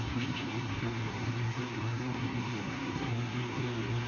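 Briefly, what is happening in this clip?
CNC lathe deep-drilling a titanium bar under flood coolant: a steady machine hum, with the hiss of coolant and the drill cutting. A few sharp ticks come now and then.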